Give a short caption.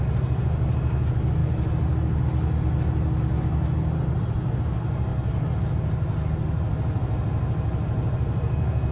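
London diesel bus engine pulling under load, heard from inside the passenger saloon while the bus is under way.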